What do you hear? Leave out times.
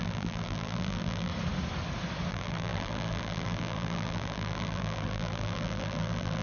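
Kubota DC-70 combine harvester's diesel engine and threshing machinery running steadily while cutting rice.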